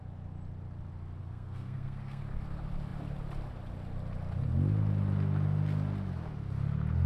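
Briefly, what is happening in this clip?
4x4 vehicle engines revving up and easing off as the vehicles drive through a shallow stream, with water splashing around the tyres.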